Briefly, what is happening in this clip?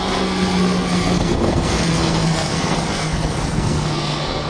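Embraer EMB-314 Super Tucano turboprop passing low overhead.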